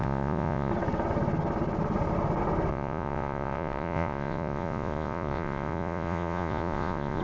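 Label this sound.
helicopter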